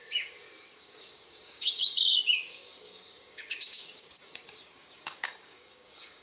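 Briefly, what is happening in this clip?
A nightingale singing in a dawn chorus: varied phrases of rapidly repeated high notes and trills, broken by short pauses.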